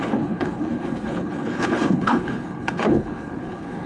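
Plastic air-conditioner dust filter being handled and fitted against the unit: a few light plastic clicks and knocks, the loudest about three seconds in, over a steady hiss.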